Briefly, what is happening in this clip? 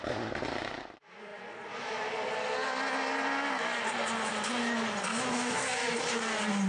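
Two rally cars at speed, one after the other.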